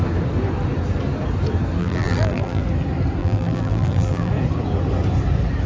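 Outdoor ambience: a steady low rumble with faint distant voices.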